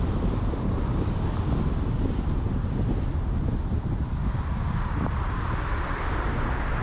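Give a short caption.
Car driving at city speed: steady low road rumble with wind noise on the car's microphone.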